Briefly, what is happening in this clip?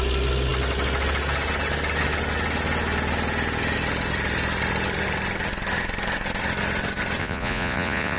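Truck-mounted borewell drilling rig running loud and steady: its engine and air compressor drive the down-the-hole hammer, and compressed air blows dust and rock cuttings out of the bore with a constant hiss.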